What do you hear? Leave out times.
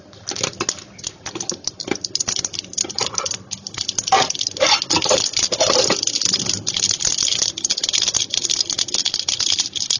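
Mustard seeds popping and crackling in hot oil in a steel pan, the crackle thickening into a steady sizzle.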